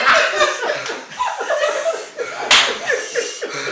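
Several people laughing, with one sharp slap about two and a half seconds in.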